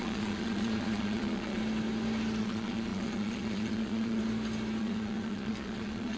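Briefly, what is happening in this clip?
Fendt 724 tractor's six-cylinder diesel engine running at a steady, even pitch under load, pulling a six-furrow plough through the soil.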